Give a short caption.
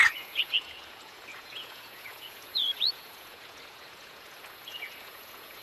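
Small birds chirping faintly and intermittently.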